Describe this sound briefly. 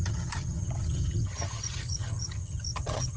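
Insects chirring steadily at a high pitch.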